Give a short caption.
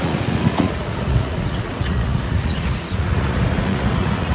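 Hand pruning shears snipping flower stems, a few small sharp clicks, over a steady low rumble.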